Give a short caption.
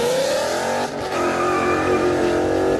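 Ford Mustang GT's 5.0-litre V8 accelerating hard away from a standstill.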